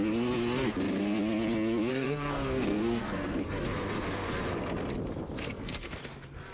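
Yamaha YZ125 two-stroke dirt bike engine with an FMF exhaust, revving up and down under riding over the first three seconds. Its note then turns rougher and drops away, settling to a low steady idle near the end.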